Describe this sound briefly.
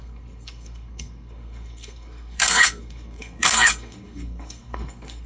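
Camera shutter sound, three short snaps.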